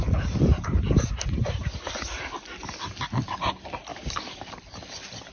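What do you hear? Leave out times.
Cane Corso puppies play-wrestling.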